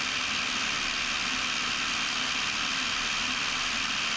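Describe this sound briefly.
Cessna 172's piston engine and propeller droning steadily in flight, mixed with the rush of airflow, with no change in power.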